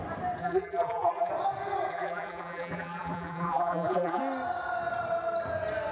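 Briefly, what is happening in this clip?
A basketball bouncing repeatedly on a hardwood court during play, with voices calling out, echoing in a large hall.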